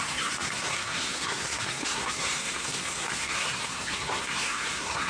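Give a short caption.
Rinse water draining out of the wash tub of a Costway EP21684 twin-tub mini washing machine: a steady trickle of water with small irregular drips.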